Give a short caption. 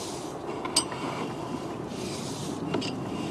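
Sewer inspection camera's push rod being fed down the line, rubbing and scraping in repeated pushes, with a few sharp clicks.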